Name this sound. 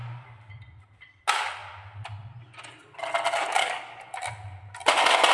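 marbles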